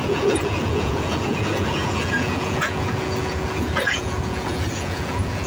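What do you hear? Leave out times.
Alsthom diesel-electric locomotive running slowly with a steady engine drone. Its wheels click over rail joints and points.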